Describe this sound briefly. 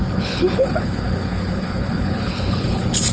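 Light jingling rattle of a small object being handled, in two spells.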